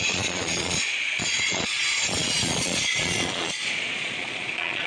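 Angle grinder working on a steel bar: a high, steady screech over a rough grinding noise that stops about three and a half seconds in. A sharp metallic click follows near the end.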